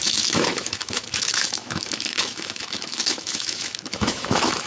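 Plastic wrapping and packing tape being crumpled and torn off a cardboard box by hand: irregular crinkling with sharp crackles and short rips.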